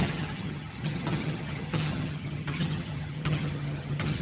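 Basketball dribbled on a wooden gym floor: a string of bounces about every half second to second.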